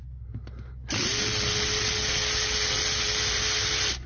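Power ratchet running as it loosens a diesel injector hold-down bolt. A short burst stops just after the start, then a steady whirr of about three seconds begins about a second in.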